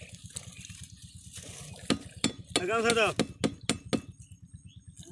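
A series of sharp metallic clinks and taps, coming more often from about two seconds in, over a steady low rumble. A man's voice calls out briefly near the middle.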